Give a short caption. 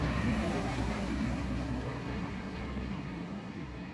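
DB Class 643 "Talent" diesel multiple unit pulling out and passing close by, its diesel engines running under power over the wheels on the rails.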